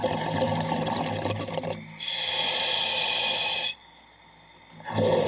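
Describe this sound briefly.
Underwater diver breathing through a regulator, about two and a half breath cycles: a loud hiss of air with each breath alternates with a lower, rougher bubbling rush, with short quiet gaps between.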